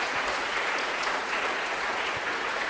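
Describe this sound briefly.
An audience applauding steadily.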